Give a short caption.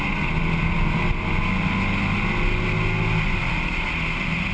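Race car engine running at speed, heard from on board under a constant high rush of wind and road noise.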